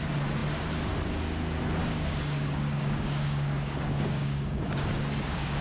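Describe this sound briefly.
Boat engine running at speed, with the hull rushing through the water and wind buffeting the microphone.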